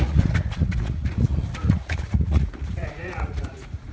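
Heavy wooden staircase riding on a caster dolly as it is pushed over pavement: a low rumble with irregular knocks and clacks, heaviest in the first two seconds.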